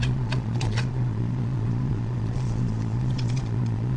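Computer keyboard keystrokes: a few clicks in the first second as the command is finished and entered, then a sparser run of lighter taps near the end, all over a steady low hum.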